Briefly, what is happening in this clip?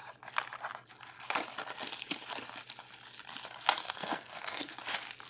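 Hockey card retail pack wrappers being torn open and crumpled, in irregular bursts of crinkling and ripping with short pauses.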